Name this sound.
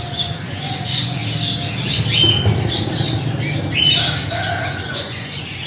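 birds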